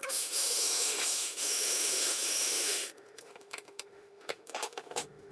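Electric hand blender with a whisk attachment running in a plastic bowl of sugar, oil and milk, in two runs of about a second and a half each. A few sharp clicks follow as the whisk is set down.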